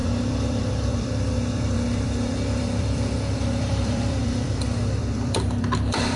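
2009 Dodge Grand Caravan driver's power seat motor running as its switch is held, a steady electric hum. About five and a half seconds in there are a few sharp clicks, and then the motor runs again at a slightly higher pitch.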